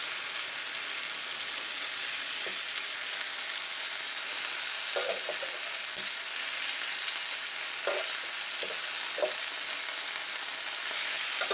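Marinated chicken legs sizzling on a hot George Foreman electric contact grill, a steady high hiss. A few sharp clicks of a metal spatula on the grill plate as the pieces are turned, the clearest about six and nine seconds in.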